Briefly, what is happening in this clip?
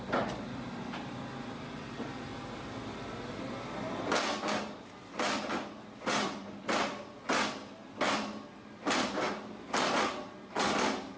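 Engine of a mini bored-pile drilling rig running steadily.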